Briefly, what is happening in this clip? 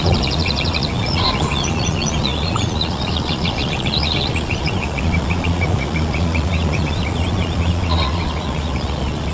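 Small songbirds singing and twittering.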